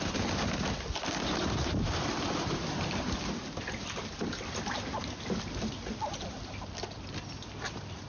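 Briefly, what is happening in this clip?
Ducks in shallow rainwater.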